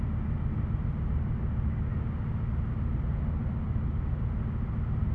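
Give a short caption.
Steady outdoor background noise, mostly a low rumble, with no distinct events.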